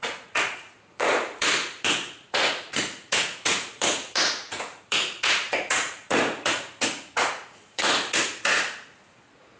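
Open hands slapping a tall mass of damp clay, a steady run of sharp slaps about two or three a second, with brief pauses, stopping about nine seconds in.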